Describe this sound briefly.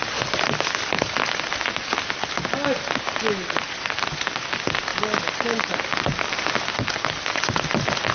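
Rain pattering on forest leaves.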